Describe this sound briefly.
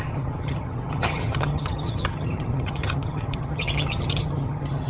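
A flock of pine siskins giving many short, high chirping calls in quick scattered clusters, over a steady low hum.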